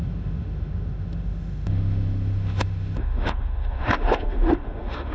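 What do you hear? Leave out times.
Water balloons being handled: sharp wet rubber snaps and squeaks.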